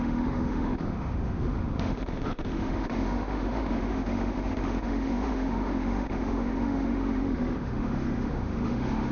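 Bajaj Pulsar NS200 single-cylinder engine running steadily as the motorcycle rides over a rough gravel track. There is a single sharp click about two and a half seconds in.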